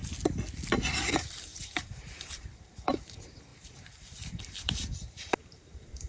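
Large cleaver scraping and pressing minced pork on a wooden cutting board, with a few sharp knocks of the blade against the board, the loudest about three seconds in.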